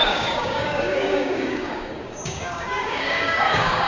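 Volleyball being bounced on the gym's hardwood floor, with one sharp knock about two and a half seconds in, over a low murmur of voices echoing in the gym hall.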